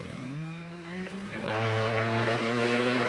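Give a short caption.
Rally car engines revving hard on a special stage, the pitch climbing and dropping again and again with gear changes and throttle lifts, with tyres squealing on some of the corners.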